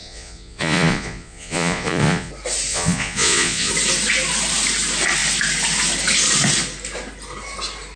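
Kitchen tap running into a stainless steel sink while hands are rinsed under the stream, a steady hiss for about four seconds that stops near the end. A few knocks and clatter come before the water starts.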